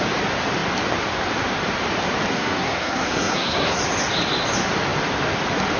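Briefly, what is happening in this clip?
Steady, even outdoor hiss of forest background noise.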